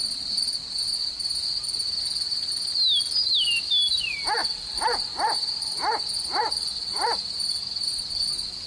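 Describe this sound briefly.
Cricket chirping in a steady, high, pulsing trill.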